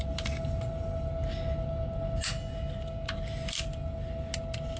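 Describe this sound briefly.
Sharp metallic clicks of locking pliers clamping and releasing as they squeeze the collar of a quick-splice air fitting onto its brass fitting.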